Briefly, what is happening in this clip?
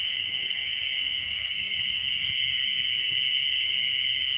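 A chorus of night insects, crickets among them, trilling steadily and without a break, with a fainter, evenly pulsing trill higher up.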